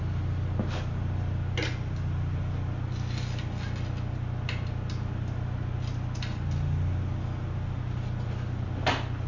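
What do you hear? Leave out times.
Steady low mechanical drone, with scattered clicks and knocks as metal parts and a screwdriver are handled on an air-compressor motor.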